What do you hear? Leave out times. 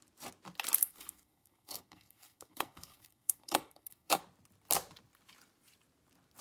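Hands squishing, stretching and kneading glittery silver slime: irregular sticky pops and clicks as trapped air pockets burst.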